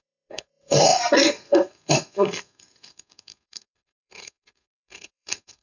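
A short run of coughs about a second in, then faint snips of scissors cutting cotton blouse fabric.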